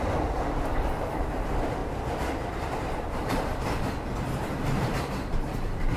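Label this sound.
train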